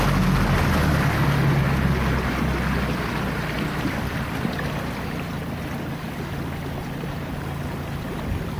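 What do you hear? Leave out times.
Motorboat engine running with a strong rush of wind and water.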